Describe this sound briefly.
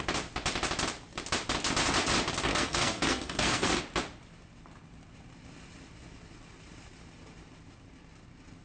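Ground fountain firework hissing as it sprays sparks.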